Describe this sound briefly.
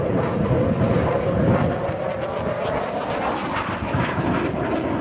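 Dassault Rafale fighter's twin turbofan jet engines, a loud, steady jet roar as the aircraft manoeuvres overhead.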